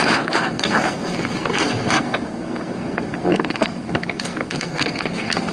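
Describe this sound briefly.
Handling noise as the camera is picked up and moved: scattered clicks, taps and scraping close to the microphone.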